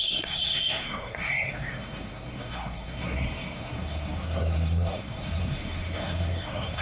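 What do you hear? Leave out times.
Steady high-pitched chorus of insects, with scattered short bird chirps and calls over it.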